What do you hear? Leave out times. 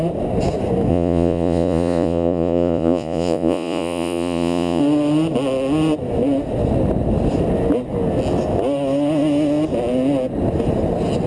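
Motocross dirt bike engine under hard riding, its pitch climbing and dropping again and again as the throttle is opened and shut and the gears change, heard from a helmet-mounted camera.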